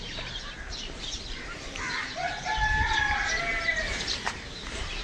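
A rooster crowing once, starting about two seconds in and lasting close to two seconds, with small birds chirping in the background and a low rumble under the crow.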